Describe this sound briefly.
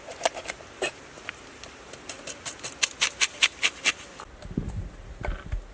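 Knife blades scraping scales off fish on a wooden chopping board.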